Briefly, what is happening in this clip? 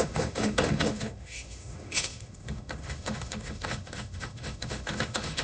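Socket ratchet clicking in quick runs as 10 mm bolts are backed out of the carburetor and air-filter housing of a two-stroke hedge trimmer; the bolts are not tight.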